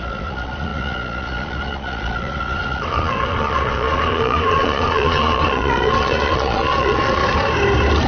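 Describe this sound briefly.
Whine of an RC crawler's Hobbywing Fusion 1800kv brushless motor and drivetrain gears as the truck crawls over rocks, its pitch shifting up and down with the throttle.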